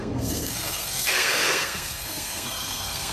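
Aerosol spray can hissing in one long spray of about four seconds. It starts about half a second in and is loudest around one and a half seconds in.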